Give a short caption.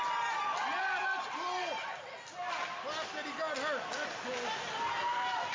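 Many spectators talking and calling out at once in the echoing hall of an ice rink during a hockey game, with a few sharp knocks from play on the ice.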